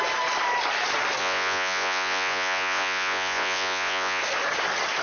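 A class of students applauding, steady clapping across the room.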